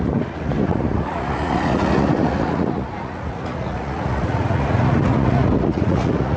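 Street traffic noise of motorbikes and cars, with a steady engine hum growing louder for a moment about four and a half seconds in, and wind buffeting the microphone.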